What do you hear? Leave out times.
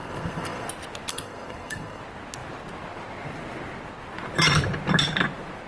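Metal tools clinking and clicking against an aluminium cylinder head.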